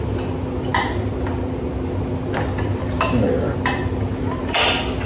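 Scattered light clicks and knocks of rubber hoses and their plastic and metal fittings being worked loose and pulled off the top of a Subaru WRX engine, with one sharper clack near the end, over a steady low hum.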